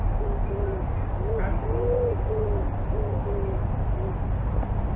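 A pigeon cooing: a run of short, low hoots, about two a second, over a steady low rumble.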